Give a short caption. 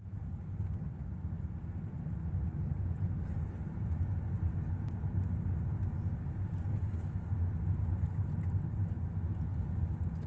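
Road and engine noise heard inside a moving car's cabin.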